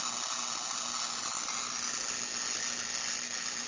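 High-voltage spark arcing continuously across the gap of a spark plug: a steady buzzing crackle. The spark is strong, driven through microwave-oven capacitors.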